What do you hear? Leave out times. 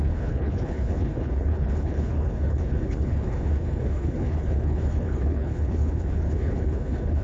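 Steady drone of an airliner's engines and rushing air, heard from inside the passenger cabin on the descent to land. It is deepest and strongest at the low end, with a faint steady hum laid over it.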